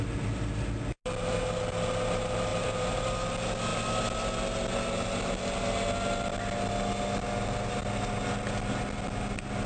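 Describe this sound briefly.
Engine of a 1948 Ford F1 pickup running, heard from inside the cab with road and wind noise.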